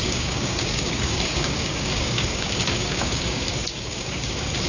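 Heavy rain mixed with hail pouring down onto a wooden deck and patio: a steady, dense downpour with scattered sharp ticks of hailstones striking, one louder tick just before four seconds in.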